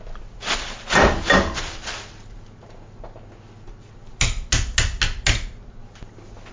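Handling noises on a kitchen counter: a rustle about a second in, then a quick run of five short, sharp knocks and a single knock a little later.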